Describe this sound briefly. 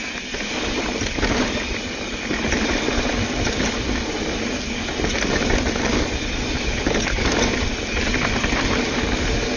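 Ibis Ripley 29er mountain bike ridden along a trail: a steady rush of tyre and wind noise with frequent knocks and rattles from the bike over rough ground, and a steady high buzz underneath.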